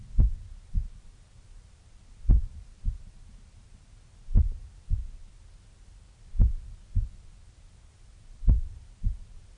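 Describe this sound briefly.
Human heart heard through a stethoscope chest piece pressed to the chest.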